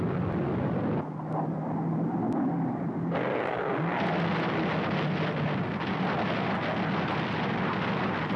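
Jet aircraft engine noise in flight: a steady rushing hiss over a low steady drone. The sound changes abruptly about a second in and again about three seconds in, then carries on as a fuller, brighter rush.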